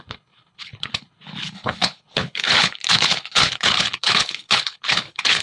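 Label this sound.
plastic packaging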